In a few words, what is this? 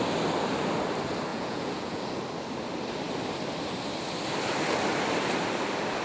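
surf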